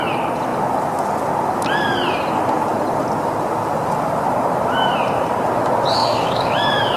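Female northern goshawk calling: four short calls, each rising then falling in pitch, spaced about two to three seconds apart over steady background noise.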